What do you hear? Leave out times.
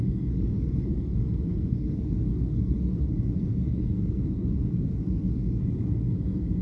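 Steady cabin rumble of a Boeing 737-500 on approach, heard from a window seat over the wing: engine and airflow noise with a faint steady whine above it.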